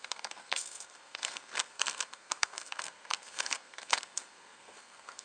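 Small plastic bag crinkling and crackling as it is handled, a dense run of sharp clicks that thins out about four seconds in.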